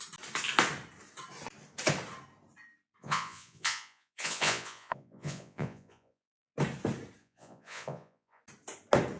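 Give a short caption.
A cardboard shipping box being cut open and unpacked: tape slit with a cutter, flaps and cardboard rustling and scraping, and irregular knocks.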